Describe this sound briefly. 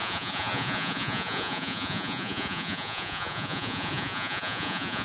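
Model Odakyu 50000 VSE Romancecar train running on its track: faint, rapid clicking and rattling from its wheels on the rails.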